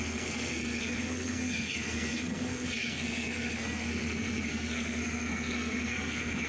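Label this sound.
diesel engine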